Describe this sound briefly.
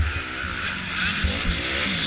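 Motocross bike engine heard from an onboard camera, revving up and dropping back over and over as the rider accelerates and shifts around the track. Wind buffets the microphone, with frequent low thuds throughout.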